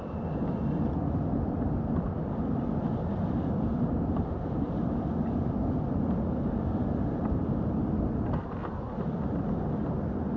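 Steady rushing of wind on the microphone mixed with water against a kayak hull.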